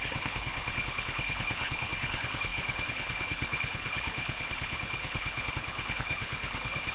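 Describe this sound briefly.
Small motorcycle engine idling with a rapid, even putter that holds steady throughout.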